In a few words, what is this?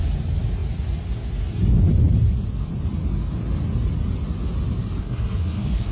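wind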